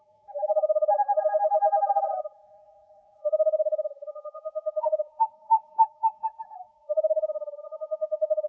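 Owl calls: three long trilled phrases, sometimes two voices at different pitches at once, with a short run of separate hoots between the second and third.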